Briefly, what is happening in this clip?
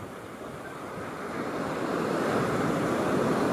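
Ocean surf breaking and washing around rocky sea stacks and up a sandy beach.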